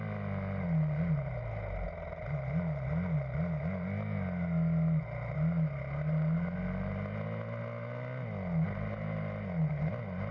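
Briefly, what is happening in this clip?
Yamaha YZ250F dirt bike's single-cylinder four-stroke engine heard up close while trail riding. Its pitch rises and falls as the throttle opens and closes.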